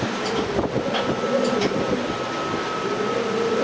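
Strong wind across an open ship's deck, buffeting the microphone, over the steady rumble of a ship under way in rough seas. A few faint sharp clicks come through the roar.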